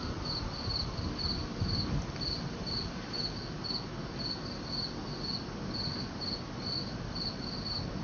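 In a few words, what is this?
cricket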